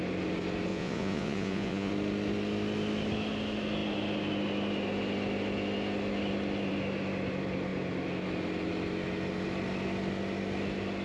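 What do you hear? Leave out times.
Motorcycle engine running under way at cruising speed, its pitch rising and falling gently with the throttle, over road and wind noise.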